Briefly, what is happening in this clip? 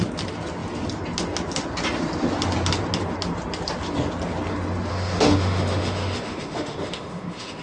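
Kitchen knife cutting and scraping through a salmon on a cutting board: irregular clicks and taps of the blade on the board, with a few louder knocks.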